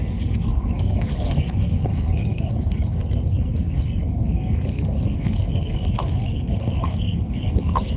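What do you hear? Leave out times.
Red-footed tortoise biting and chewing leaves and green stems, with a few sharp crunches.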